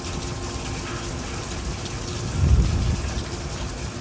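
Steady downpour of rain during a thunderstorm, with a low rumble of thunder swelling up about two and a half seconds in.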